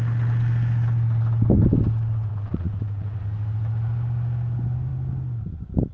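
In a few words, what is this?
engine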